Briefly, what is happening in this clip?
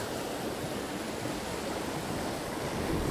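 Surf washing over lava rocks along the shoreline, mixed with wind buffeting the microphone.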